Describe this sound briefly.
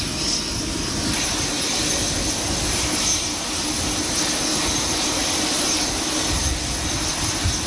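Aircraft engines running on an airport ramp: a steady hissing whine with a thin high tone, over an uneven low rumble.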